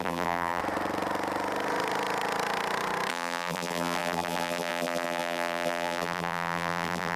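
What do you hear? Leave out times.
2002 Yamaha YZ426F's 426cc four-stroke single-cylinder engine, heard from on the bike, revving up and down through the gears.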